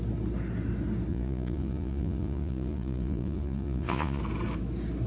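A presidential dollar coin dropped into a compartment of a plastic coin organizer, clinking briefly against the coins already there about four seconds in, after a single light click near the start. A steady low hum runs underneath.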